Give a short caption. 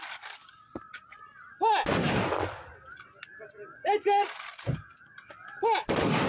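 Ceremonial gun salute.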